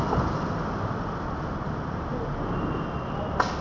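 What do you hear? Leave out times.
Steady city traffic and road noise heard from a moving vehicle.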